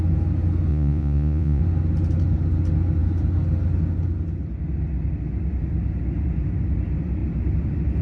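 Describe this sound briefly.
Steady low rumble of a moving vehicle.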